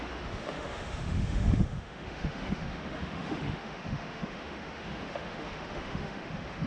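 Wind buffeting the microphone over small waves lapping and washing on a lagoon shore, with a stronger gust a little under two seconds in.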